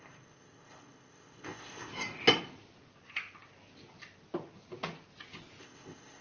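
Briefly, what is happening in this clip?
Metal frame tubes and plastic corner fittings of a folding camping kitchen knocking and clicking as they are handled and pushed together: scattered short knocks.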